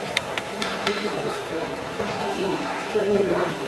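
People talking in the background, with a run of four or five sharp clicks about a quarter second apart in the first second.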